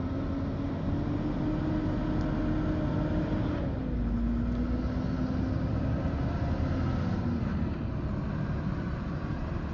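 Semi-truck pulling a double tanker trailer past, its diesel engine running steadily with a low rumble and a droning tone that drops slightly in pitch about three and a half seconds in.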